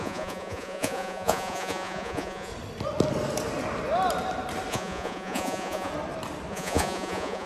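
Badminton rally in a large echoing sports hall: several sharp racket strikes on the shuttlecock, a second or two apart, with a brief shoe squeak on the court floor about halfway through and players' voices around.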